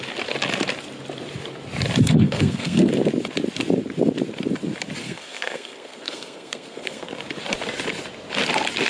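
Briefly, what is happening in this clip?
Plastic sack of mulch crinkling and crackling as it is cut open with scissors and handled, with rustling as handfuls of the mulch are scooped out and spread over the soil in a planter.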